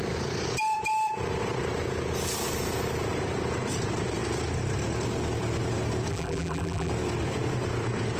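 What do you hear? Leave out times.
Miniature amusement-park train locomotive running steadily under way, a continuous engine hum with track noise.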